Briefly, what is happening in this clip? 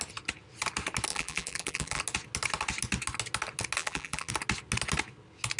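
Typing on a computer keyboard.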